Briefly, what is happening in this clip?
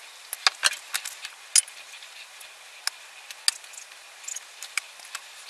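Metal skewers clicking and tapping irregularly against each other and a metal tray as pieces of marinated meat and onion rings are threaded onto them.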